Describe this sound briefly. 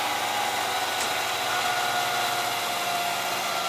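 Electric motorcycle motor and dyno roller whining over a steady rushing noise, the whine slowly falling in pitch as the speed drops.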